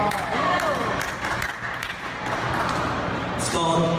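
Five sharp clicks or taps at an even pace, about two and a half a second, in the first half, over voices in the room.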